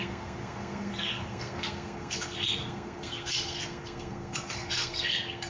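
Pet birds chirping in many short high calls, several sliding down in pitch, over a low steady hum.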